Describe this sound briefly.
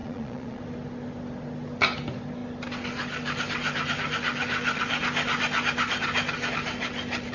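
A metal spoon scraping and pressing blended prickly pear pulp through a stainless steel mesh sieve to strain out the gel.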